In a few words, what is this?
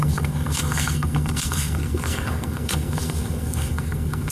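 digging tool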